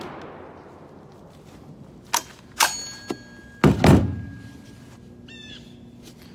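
The tail of a shotgun blast dies away, followed by a series of sharp metallic clicks and clacks and then two loud knocks as the Panzer Arms AR12 semi-automatic shotgun is handled around its magazine and action. A bird calls faintly near the end.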